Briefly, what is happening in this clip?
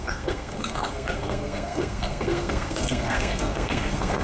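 Close-miked chewing of durian flesh, with many short, irregular mouth clicks.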